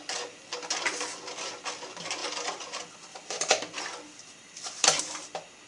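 Metal spoon stirring corn in coconut milk in a wide metal pan, with irregular scrapes and clinks against the pan; two sharper clinks stand out about three and four and a half seconds in.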